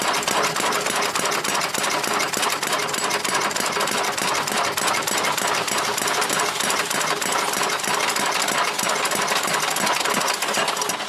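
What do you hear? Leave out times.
Hand hammer striking a red-hot steel knife blade on a steel post anvil, in a steady rhythm of sharp metallic blows over a steady mechanical hum. After a cut the blows come much faster and keep up in a long run.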